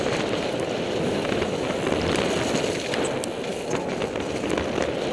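Mountain bike riding fast down a snowy trail, heard on a body-worn action camera: a steady rush of wind on the microphone and tyre noise, with scattered sharp clicks and rattles from the bike.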